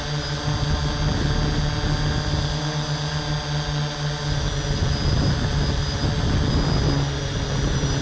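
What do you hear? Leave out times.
Hexacopter's six brushless motors and 11-inch propellers in flight, a loud, steady hum picked up by the camera on the frame, over a low rumble.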